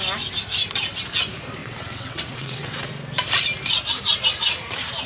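A knife blade being sharpened with quick scraping strokes against a flat steel bar, several strokes a second, in two runs of about a second and a half each.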